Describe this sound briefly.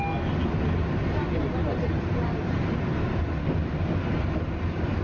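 Walt Disney World monorail train.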